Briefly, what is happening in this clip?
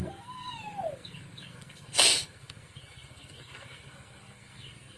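Rabbits moving about in a wire cage on cut banana leaves.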